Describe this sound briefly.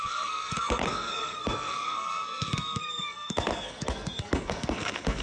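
Aerial fireworks bursting.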